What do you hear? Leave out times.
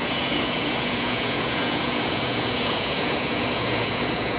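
PVC foamed board extrusion line running: a steady industrial drone of drive motors and blowers, with a low hum and a steady high whine.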